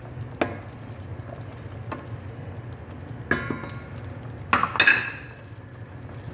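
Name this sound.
spoon stirring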